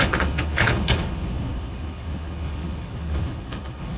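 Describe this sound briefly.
Computer keyboard typing.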